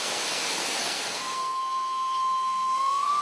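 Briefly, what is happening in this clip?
Steady heavy rush of the large Pulapanzak waterfall.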